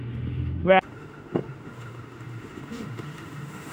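Car engine idling, heard inside the cabin as a steady low hum for about the first second. The sound then cuts to quieter surroundings with one short click.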